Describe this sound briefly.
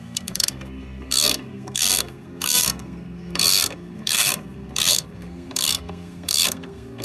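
Ratchet wrench tightening a caster wheel's mounting nut.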